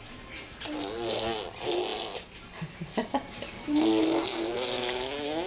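A baby vocalizing while bouncing: short bursts of wavering, pitched vocal sounds about half a second in, then a longer drawn-out stretch from about three and a half seconds in, with a couple of short knocks between them.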